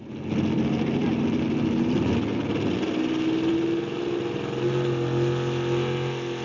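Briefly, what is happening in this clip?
Modified 4x4 pulling trucks' engines running at high revs under full load while dragging a weight-transfer sled. The pitch climbs in steps, holds high.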